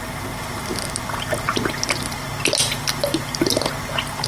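Coolant gurgling and popping at the open bleed screw hole of a BMW M62 V8's cooling system as trapped air bubbles work out while the upper radiator hose is squeezed: the system being bled of air. Irregular small wet pops and squelches, with two louder clusters a little past halfway.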